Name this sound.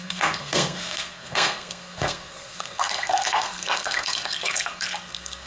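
water splashing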